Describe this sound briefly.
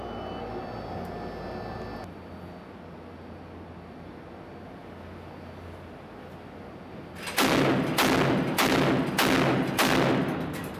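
MK 38 25 mm deck gun firing single rounds in two strings.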